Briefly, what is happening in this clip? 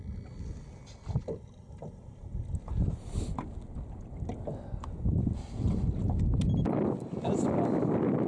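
Low, steady rumble of wind and small waves around a fishing boat on open, choppy water, with scattered light knocks.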